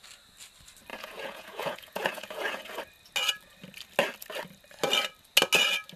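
A metal ladle stirs a pot of sauce, scraping and clinking against the metal pot in irregular strokes as salt is stirred in. It starts about a second in, and the knocks against the pot are loudest near the end.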